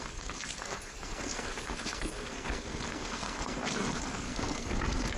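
Mountain bike tyres rolling over loose, dry slate, with a steady stream of sharp clicks and rattles from stones and the bike. A louder low rumble comes in about five seconds in.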